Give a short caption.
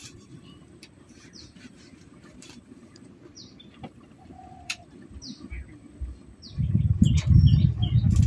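Small birds giving short, falling chirps, several times, over faint clicks from vegetables being sliced on a bonti blade.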